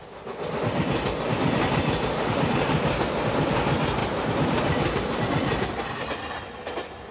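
Five-car JR Shikoku Shiokaze limited express, an 8000 series electric train in white Anpanman livery, passing close by at speed, its wheels clattering over the rail joints. The sound swells up about half a second in, holds, and fades away near the end.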